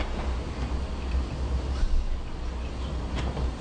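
A steady low hum of room noise picked up by the microphone, with a few faint light knocks and no speech.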